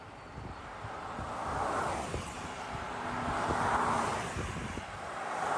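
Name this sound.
ambient noise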